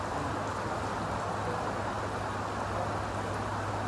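Steady rain falling, an even hiss with no let-up, over a low steady hum.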